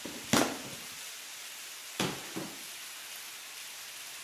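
Food sizzling steadily in an electric cooking pan, with a few sharp plastic clicks and knocks from a hand-wipe canister as a wipe is pulled out, the lid closed and the canister set down; the loudest click comes about half a second in, another about two seconds in.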